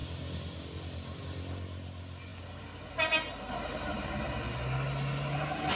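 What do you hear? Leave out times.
Mitsubishi Fuso truck's diesel engine running under heavy load as it tows a stalled Colt Diesel truck up a steep climb.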